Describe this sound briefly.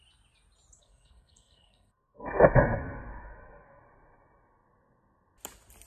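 Birds chirping softly over a steady high insect tone.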